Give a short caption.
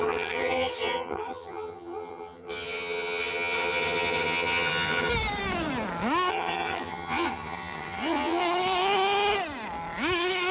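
Tamiya FR-32FX 5.2 cc two-stroke nitro glow engine of a 1/8-scale RC truggy being driven, its high-pitched buzz revving up and down over and over with the throttle.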